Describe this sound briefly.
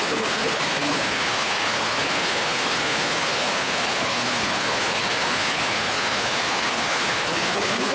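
Steady, even hiss of outdoor forest ambience throughout.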